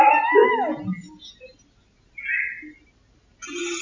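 A man's voice giving one high, falsetto-like vocal call that rises and then falls, lasting about a second. A couple of faint, breathy sounds follow.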